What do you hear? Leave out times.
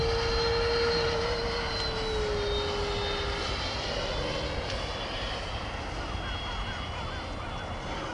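Freewing F-22 Raptor RC jet's twin 90 mm electric ducted fans whining in flight, the pitch rising and falling with the throttle.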